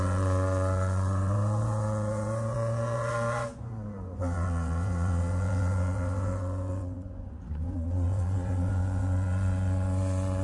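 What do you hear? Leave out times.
Off-road 4x4's engine heard from inside the cabin, the revs climbing slowly as it pulls.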